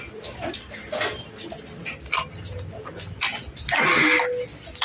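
A person chewing and smacking his lips while eating rice and pork with his fingers, with scattered small clicks. About four seconds in there is a louder, breathy rush of noise.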